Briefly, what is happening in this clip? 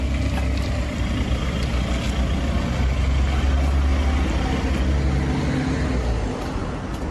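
A motor vehicle's engine running close by.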